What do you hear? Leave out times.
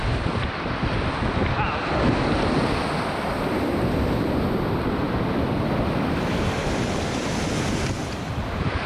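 Loud, steady rush of whitewater rapids, heard from a kayak running them, with water and spray buffeting the microphone.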